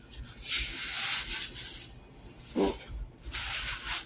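Kitchen handling sounds: two short hissing rustles, with a light knock between them a little under three seconds in.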